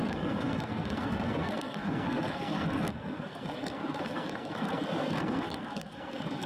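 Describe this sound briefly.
Wind rushing over a bike-mounted camera's microphone, mixed with road-bike tyres rolling on asphalt at about 21 mph: a steady, uneven rumbling noise with occasional sharp clicks.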